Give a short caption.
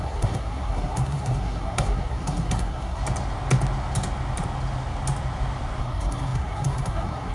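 Typing.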